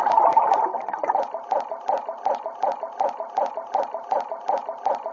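Scuba regulator exhaling underwater: a loud rush of bubbles about a third of half a second in, settling into a steady gurgle of bubble pulses, about three a second.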